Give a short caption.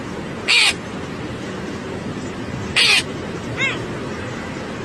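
Cats meowing in short calls, the last ones a quick run of wavering meows, with a hooded crow's harsh caws in between, over a steady background noise.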